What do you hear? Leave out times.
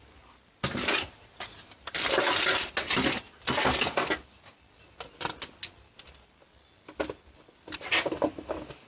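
Handling noise from a plastic cordless-drill battery case being closed over its cells and wiring: irregular rustling and scraping, with a few sharp plastic clicks.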